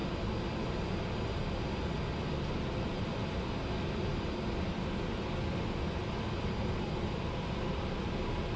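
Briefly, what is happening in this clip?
TBM 850's Pratt & Whitney PT6A turboprop engine and propeller running steadily while taxiing, heard from inside the cockpit as a constant drone with a faint high steady whine.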